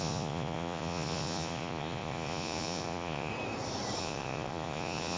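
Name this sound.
insects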